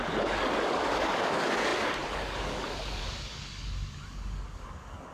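Small, gentle wave washing up on a sandy beach at the water's edge, swelling about one and a half seconds in and then fading.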